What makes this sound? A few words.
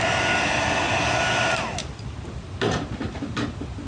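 heat gun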